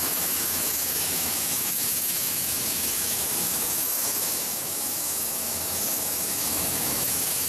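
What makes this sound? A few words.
torch flame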